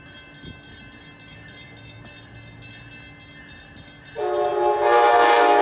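Amtrak Northeast Regional train sounding its horn as it approaches: one blast of about two seconds, starting suddenly about four seconds in, after a stretch of low background hum.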